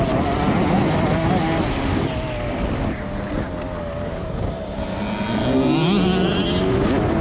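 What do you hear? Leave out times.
Motocross bike engine heard from onboard the rider's own bike, running hard at race pace and rising and falling in pitch with throttle and gear changes.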